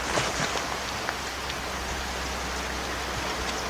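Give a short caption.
Calm sea lapping and splashing softly against shoreline rocks, a steady wash of water with small scattered drips and splashes over a faint low hum.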